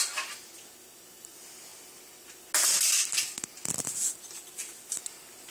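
Dishwasher control panel being handled and worked loose from the door: a sharp clatter about two and a half seconds in, then a few lighter clicks and knocks.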